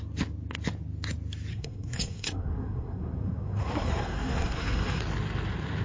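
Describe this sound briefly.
Ferrocerium (ferro) rod struck again and again over dry wood shavings, a quick series of sharp scrapes that throw sparks to light the tinder.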